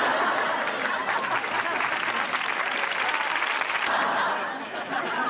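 Studio audience laughing and applauding, a long sustained burst that dips briefly near the end.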